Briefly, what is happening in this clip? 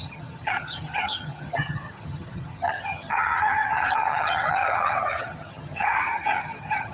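Animal calls: short calls scattered throughout.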